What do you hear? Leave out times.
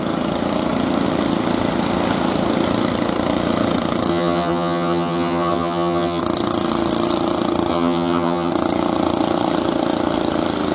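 Fishing boat engines running steadily as several small outrigger boats and larger fishing boats motor through the surf.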